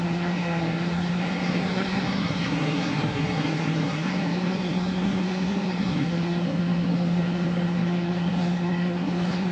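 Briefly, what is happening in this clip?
Car engine and road noise: the car slows and the noise fades.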